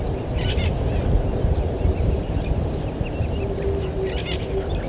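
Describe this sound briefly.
Outdoor bush ambience.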